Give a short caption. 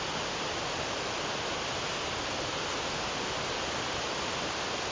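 Steady rush of a waterfall heard through the forest.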